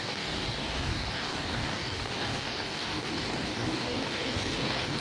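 Steady hiss of light rain falling.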